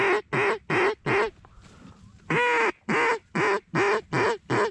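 Hen mallard quacking in two runs of six and seven quacks, about three a second, with a pause of about a second between them. It is the mallard hen's repeated quack series used to draw circling ducks in.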